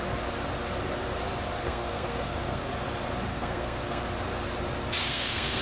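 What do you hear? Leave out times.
Gravity-feed compressed-air spray gun spraying black primer onto a steel tailgate.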